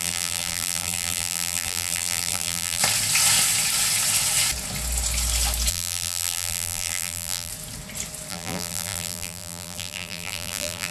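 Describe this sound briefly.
Hot oil sizzling steadily in a frying pan around stuffed bell pepper halves, with metal tongs clicking against the pan as pieces are turned and lifted out.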